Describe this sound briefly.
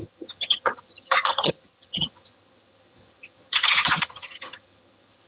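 Computer keyboard typing: a run of irregular, faint key clicks and taps.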